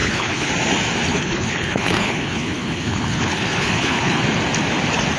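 Steady wind and shallow sea-water noise at the shore, with one sharp click about one and a half seconds in.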